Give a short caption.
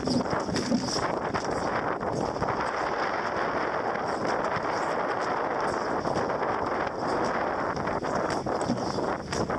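Wind buffeting the microphone over the rush of water along a sailboat's hull while under sail in choppy water.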